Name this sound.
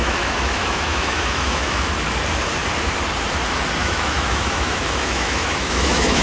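rain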